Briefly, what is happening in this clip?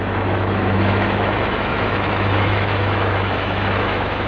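Construction machinery engine running steadily, a low drone with a steady hum, as the crane lowers a steel reinforcement cage into the trench.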